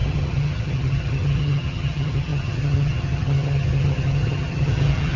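Steady low rumble of air rushing past a glider's canopy in flight, heard from inside the cockpit, with a faint high whistle that comes and goes.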